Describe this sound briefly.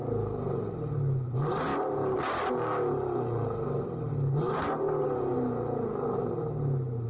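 A Nissan Altima 2.4-litre four-cylinder with an OBX racing exhaust is revved in quick blips, its pitch rising and falling.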